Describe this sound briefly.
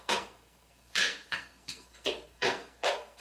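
Makeup brush patting foundation onto the face and neck.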